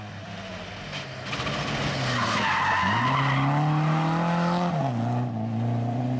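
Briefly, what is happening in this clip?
Rally cars driven hard one after another on a tarmac hill road, engines revving up and dropping back again and again through gear changes and lifts for corners, with tyres squealing at times.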